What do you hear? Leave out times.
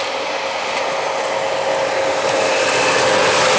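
Off-road rally car's engine running hard as it speeds down a gravel track and passes close by.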